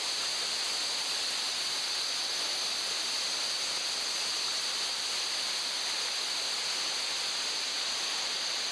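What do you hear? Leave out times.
Unuk River water rushing steadily over rapids, an even, unbroken hiss.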